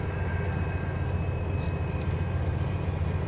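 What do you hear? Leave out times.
Steady low rumble of a distant Norfolk Southern freight train, two diesel locomotives hauling loaded coal hoppers.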